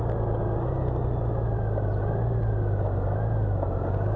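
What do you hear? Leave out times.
Large touring motorcycle's engine running at a steady cruise, with wind and road noise.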